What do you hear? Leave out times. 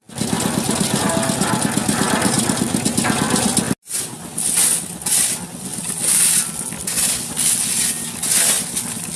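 Concrete mixer's engine running steadily with a low hum, under scattered knocks and scrapes of site work.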